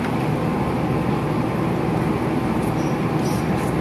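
Steady low room hum, with a few faint rustles and crinkles of a paper pamphlet being opened and folded by hand.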